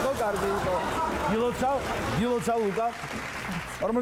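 Studio audience applause, with voices talking over it. The applause fades out near the end.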